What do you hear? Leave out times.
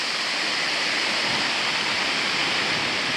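Surf breaking on a shingle beach and washing up over the stones, swelling and easing wave by wave.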